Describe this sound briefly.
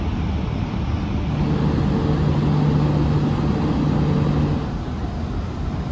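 Steady low drone of a large ferry's engines and funnel exhaust.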